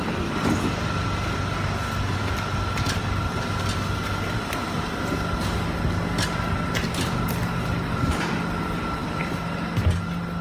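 Electric passenger train standing at the platform with its doors open, giving a steady low hum and a thin high whine. Scattered footsteps and clicks of passengers getting off and boarding, with a thump about ten seconds in.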